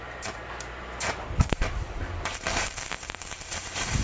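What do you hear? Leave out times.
Stick welder arc-welding a joint on a mild-steel rebar frame. A run of light clicks comes first.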